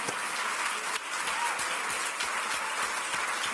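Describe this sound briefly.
A large audience applauding with steady, even clapping of many hands, the ovation at the close of a speech.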